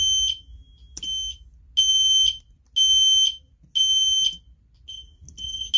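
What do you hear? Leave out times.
Fire alarm horns sounding: a high, steady-pitched tone repeatedly switching on and off in short pulses, with the pulses not quite in step.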